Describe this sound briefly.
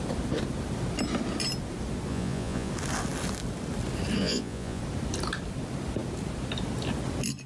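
A metal fork clinking and scraping on a ceramic plate while cutting into a slice of cream cake, with chewing; scattered sharp clicks.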